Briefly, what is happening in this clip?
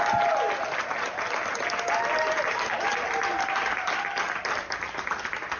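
Audience applauding.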